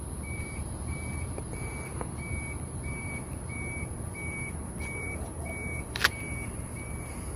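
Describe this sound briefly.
Truck's backup alarm beeping steadily at one pitch and an even rate over a low engine rumble, with a few short clicks.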